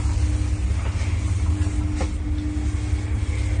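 Running noise inside a moving KMZ passenger lift car travelling at about 1.4 m/s: a steady low rumble and hum with one constant tone, and a faint click about two seconds in.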